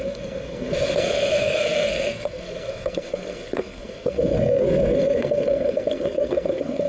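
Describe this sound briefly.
Scuba diver breathing through a demand regulator underwater.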